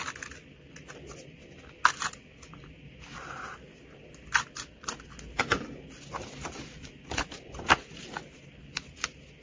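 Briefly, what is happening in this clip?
Sheets of paper handled close up and torn by hand: crisp rustling and crackling.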